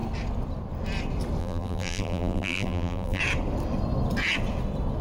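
Ducks quacking in short separate calls, about nine of them, the loudest a little before the end, over a steady low background rumble.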